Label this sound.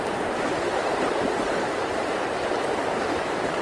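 water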